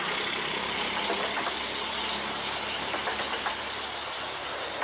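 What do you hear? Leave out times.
A 15-inch gauge miniature railway train passing close by.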